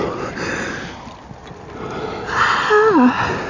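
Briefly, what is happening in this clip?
People breathing hard just after getting into icy pond water: a series of sharp, rushing breaths and gasps.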